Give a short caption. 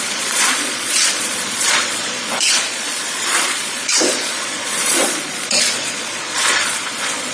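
Metal spatula stirring and tossing fried noodles and greens in a wok.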